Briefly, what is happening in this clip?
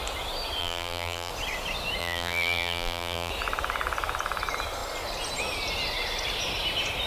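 Woodpecker drumming in a forest.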